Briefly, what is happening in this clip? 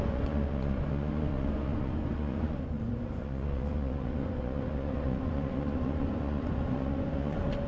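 Volvo B7TL double-decker bus's six-cylinder diesel heard from inside the upper deck. It slows with a falling pitch.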